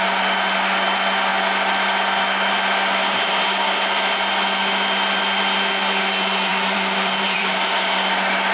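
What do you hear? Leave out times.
Bench drill-bit sharpener (drill pointer) running with a steady low hum and whine while its grinding wheel grinds the cutting edge of a large twist drill bit, a continuous rasping hiss. The hiss shifts a little now and then as the bit is moved on the wheel.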